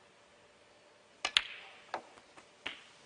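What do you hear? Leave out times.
Snooker shot.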